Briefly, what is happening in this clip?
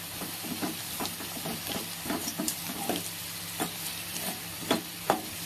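Metal spoon stirring in a metal cooking pot: a run of short scrapes and knocks against the pot.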